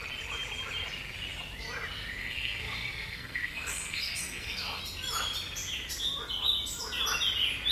Beckerbruch Park, Dessau-Roßlau, Deutschland - Naturkulisse am Wallwitzsee
Vogelgesang und Froschquaken | birdsong and frog croaking